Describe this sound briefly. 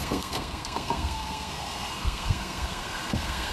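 A replacement alternator being handled and worked into its mount in the engine bay.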